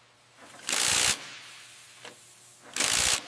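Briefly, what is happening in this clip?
Wrenches tightening the bolts of an aircraft engine's pylon mounting point.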